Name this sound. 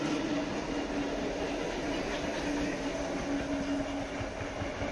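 subway train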